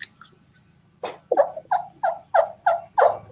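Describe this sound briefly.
Turkey mouth call (diaphragm) yelping softly.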